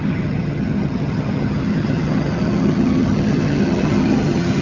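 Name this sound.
subway train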